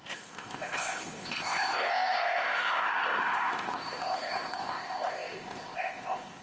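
A person's loud, drawn-out shout, its pitch falling over about a second and a half, with a few sharp knocks just before it and quieter talk after.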